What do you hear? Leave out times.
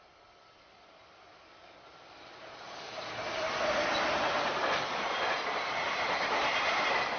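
Freight container train passing at speed.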